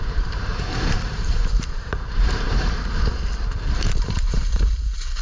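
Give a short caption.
Skis scraping and chattering over tracked, uneven snow during a fast downhill run, a continuous rough hiss broken by many small knocks. Wind buffets the camera microphone as a steady low rumble underneath.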